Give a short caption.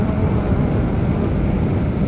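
Electric motors and propellers of a small camera drone, heard from the on-board camera: a steady whine that wavers slightly in pitch, over rushing wind on the microphone.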